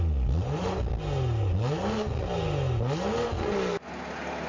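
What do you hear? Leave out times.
BMW M2 (F87) turbocharged straight-six, parked, revved in repeated blips through an Armytrix valvetronic exhaust: first with the exhaust valves closed.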